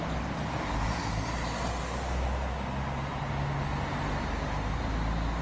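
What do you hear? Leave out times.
Diesel engine of a CMA Flecha Azul coach running steadily as the bus pulls slowly into the terminal, with a few short hisses.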